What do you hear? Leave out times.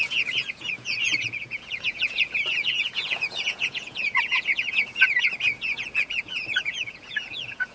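A flock of chickens calling.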